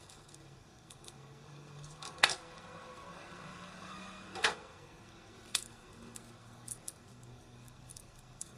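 A metal hand grater is handled and set down on a plastic cutting board: three sharp clacks, the loudest about two and a half seconds in, then a few lighter ticks.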